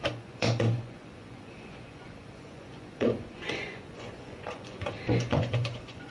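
Oiled hands slapping and pressing msemen dough flat against a glazed ceramic platter. The slaps and knocks are sharp and scattered: two about half a second in, one near the middle and a quick run of them toward the end.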